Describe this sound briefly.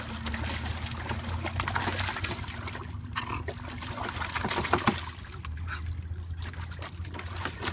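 A dog splashing in a shallow plastic kiddie pool, water spraying and sloshing against the pool's sides. The splashing comes and goes, with a couple of short lulls.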